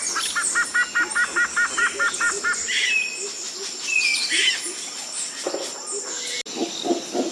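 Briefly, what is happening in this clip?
Forest birds calling: short chirps, whistled sweeps and several fast repeated trills, over a thin, steady high insect drone.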